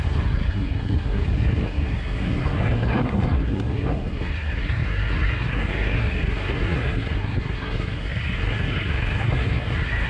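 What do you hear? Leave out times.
A vehicle running along a road, with wind rushing over the microphone and engine tones rising and falling.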